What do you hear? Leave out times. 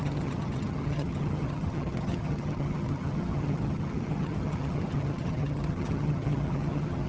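Car cruising at highway speed, heard from inside the cabin: a steady low drone of engine and tyre road noise.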